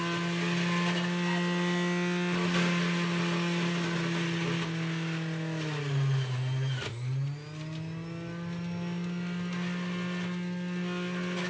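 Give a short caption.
Electric centrifugal juicer motor running at a steady high speed.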